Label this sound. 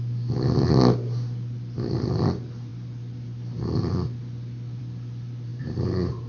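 dog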